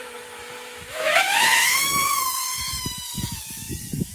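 BetaFPV Pavo20 cinewhoop's brushless motors spinning up at a steady idle whine, then throttled up about a second in with a loud rising whine as the drone lifts off. The whine then settles and slowly drops in pitch as it flies away.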